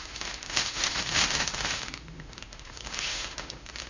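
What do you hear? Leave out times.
Blue glitter slime being squeezed and handled by hand, giving sticky crackling and squishing noises in uneven bursts.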